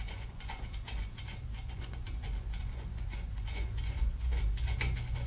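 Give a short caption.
Light, irregular metallic clicks and ticks of a hex bolt being turned by hand into a threaded hole on the underside of a bandsaw table; the bolt is the table's 90-degree stop bolt. A steady low hum runs underneath.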